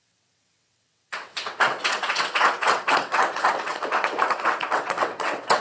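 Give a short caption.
Applause from a small audience, hands clapping quickly and irregularly.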